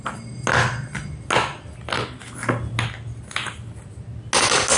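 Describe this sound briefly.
Triangular slate pencil pieces being snapped and handled by hand: a series of short, sharp cracks and clicks.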